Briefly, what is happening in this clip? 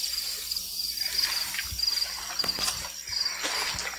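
Crickets chirping in a steady pulsing high trill, with a few sharp clicks and soft knocks from a microphone and pages being handled.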